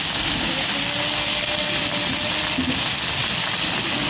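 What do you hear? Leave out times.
Food sizzling in a hot nonstick frying pan while it is stir-fried with a plastic spatula.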